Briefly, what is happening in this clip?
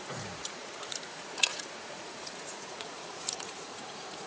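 Scattered small clicks and taps of spoons against metal pots and jars, with soft rustling, over a steady background hiss.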